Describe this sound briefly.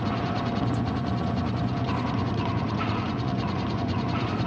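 A mechanism running steadily, with a fast, even ticking and a whirr under it, like a ratchet or gear train.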